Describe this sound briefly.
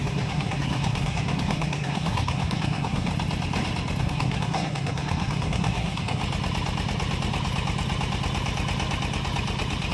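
Engine of a small portable hydraulic water well drilling rig running at a steady speed.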